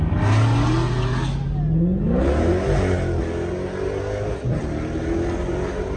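Car engine accelerating: its pitch climbs for about three seconds, then holds steady at higher revs.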